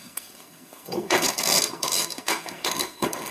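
Hands working rubber bands onto a plastic Rainbow Loom's pegs. It is quiet at first, then about a second in comes a quick run of small clicks and rustles.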